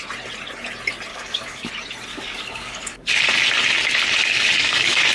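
Chicken thighs browning skin side down in olive oil in a frying pan on medium-high heat. A faint crackling sizzle jumps abruptly, a little under three and a half seconds in, to a loud, steady sizzle.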